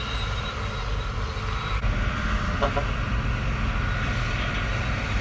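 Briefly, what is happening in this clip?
Heavy diesel earthmoving machinery, dump trucks and Komatsu crawler bulldozers, running with a steady low rumble.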